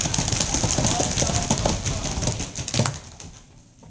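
Audience applauding, a dense patter of many hands clapping with a few voices mixed in; the applause dies away about three seconds in.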